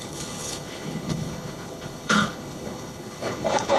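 Mostly quiet kitchen, with a faint pour of vinegar into a glass mixing bowl at the start. A single sharp clink of dishware comes a little past halfway, and a few light clicks follow near the end.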